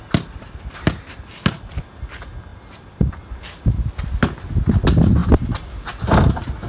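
A basketball dribbled on hard ground, a short sharp bounce about every half second, then irregular thumps as a player drives and jumps at the hoop. The second half is the loudest, with low rumbling thumps.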